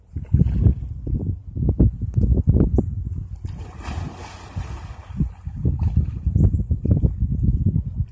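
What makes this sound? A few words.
swimming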